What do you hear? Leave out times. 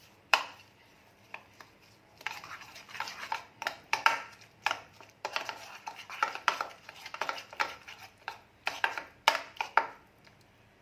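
Steel spoon clinking and scraping against a bowl while a thick curd-and-spice marinade for prawns is mixed.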